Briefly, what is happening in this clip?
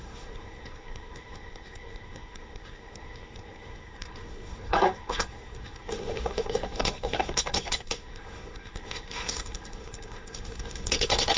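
A metal fork clinking and scraping against a stainless steel bowl in irregular bursts as raw chicken is mixed with marinade, the bowl ringing faintly during the busiest stretch. A steady low hum runs underneath.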